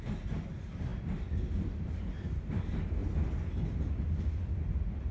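A Toronto Rocket subway train running along the track, heard from inside the car: a steady low rumble with a few faint clicks from the rails.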